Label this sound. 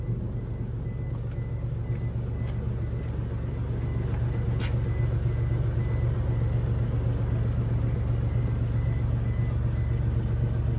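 truck engine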